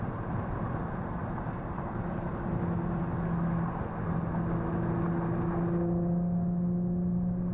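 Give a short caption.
Steady road and engine noise inside an Infiniti G35 sedan cruising at highway speed.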